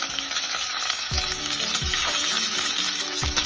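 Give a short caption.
Sliced onions frying in hot olive oil in a stainless steel pressure cooker: a steady sizzle with scattered sharp pops and spatters as the onions are stirred in.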